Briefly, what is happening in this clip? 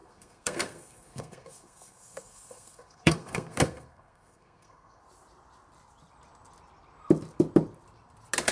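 Metal laboratory test sieves being handled: their rims knock and clink against each other several times, with a faint rustle of sand shifting in the mesh between.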